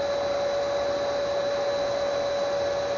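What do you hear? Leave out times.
Portable electric spray gun running steadily with a high-pitched whine while spraying paint onto a motorcycle frame. It is used in place of a compressor.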